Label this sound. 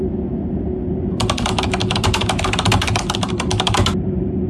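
computer keyboard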